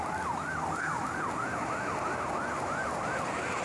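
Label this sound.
siren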